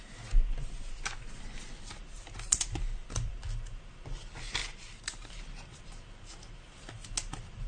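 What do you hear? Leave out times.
Trading cards and their packaging being handled on a tabletop.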